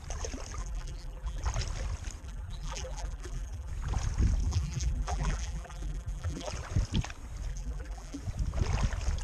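Kayak paddle blades dipping and splashing into calm water, a stroke roughly every second and a half, over a low rumble of wind on the microphone.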